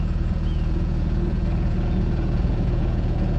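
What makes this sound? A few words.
locomotive engine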